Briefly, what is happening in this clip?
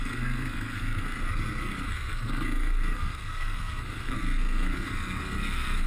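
KTM dirt bike's engine running as it is ridden along a muddy, waterlogged track, the revs rising and falling with the throttle, with the tyres splashing through mud and puddles.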